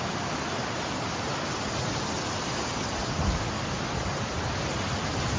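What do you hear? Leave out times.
Strong wind blowing: a steady rushing hiss.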